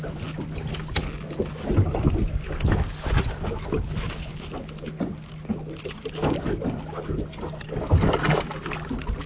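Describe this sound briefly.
Water slapping against a small boat's hull, with knocks from handling rods and gear, over a steady low hum.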